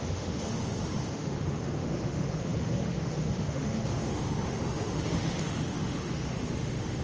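Steady low outdoor rumble, like distant traffic, with no distinct events; it cuts out abruptly just before the end.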